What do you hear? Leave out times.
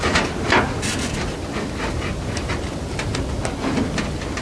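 Hands handling a wire-mesh guard on a stovepipe and the surrounding tent cloth: light rustling with scattered small clicks.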